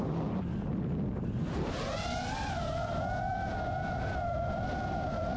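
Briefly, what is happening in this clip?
FPV racing quadcopter's brushless motors whining.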